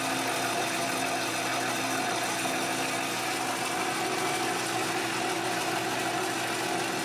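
Metal lathe running steadily, its tool taking a light finishing pass along a turned bar under carriage feed: an even machine drone with a few steady tones.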